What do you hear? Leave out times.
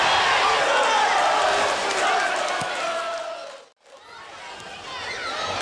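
Football stadium crowd: many voices shouting and chanting together over the match.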